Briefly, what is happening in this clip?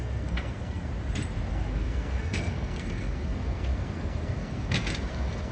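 Busy city street traffic: the steady noise of cars idling and passing at an intersection.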